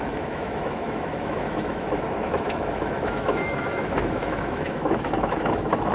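A vehicle driving along a rough dirt road: steady rumbling road and engine noise with a few light rattles.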